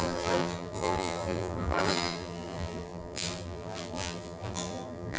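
Short knocks and rattles of a kitchen drawer and metal tongs being handled, about six of them, the loudest about one and a half seconds in.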